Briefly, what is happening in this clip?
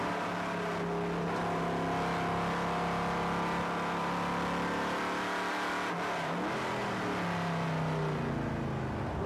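Stock car's racing engine heard from inside the cockpit at racing speed.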